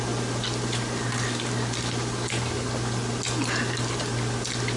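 A man chewing a mouthful of chicken sandwich with his mouth closed: faint, irregular small clicks and smacks, over a steady low hum.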